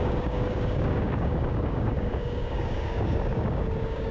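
Wind rushing over the microphone on a moving Zero SR/S electric motorcycle, with the steady whine of its electric motor above it. The whine dips slightly in pitch about three seconds in.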